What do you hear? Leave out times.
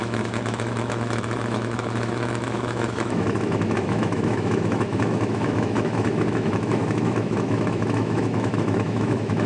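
Big-block Ford V8 of a 1964 Fairlane land-speed car, bored out to 557 cubic inches, running loudly.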